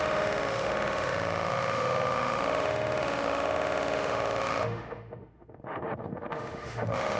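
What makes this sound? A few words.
ship horn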